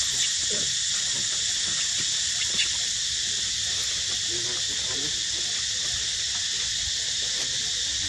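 Steady, high-pitched drone of an insect chorus in the forest, with a few faint ticks.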